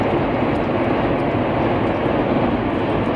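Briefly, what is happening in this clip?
Steady road noise inside a moving car's cabin, an even rumble and hiss that holds at one level throughout.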